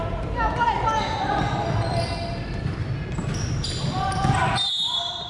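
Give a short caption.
Basketball game in a large indoor hall: the ball bouncing on the wooden court, and players' voices calling out and echoing through the hall.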